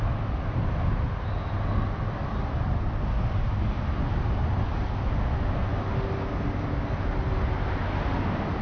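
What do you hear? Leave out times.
Street traffic: a steady rumble of cars and other vehicles passing, with engine hum rising and fading as they go by.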